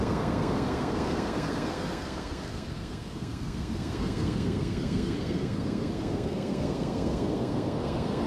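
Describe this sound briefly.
Ocean surf breaking and washing up the beach, with wind buffeting the microphone.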